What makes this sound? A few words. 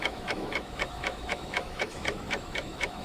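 ticking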